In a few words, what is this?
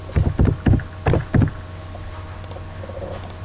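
keyboard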